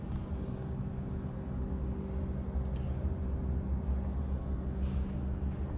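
Steady low droning hum with a few fixed tones, the room tone of a large indoor hall, with a faint click or two.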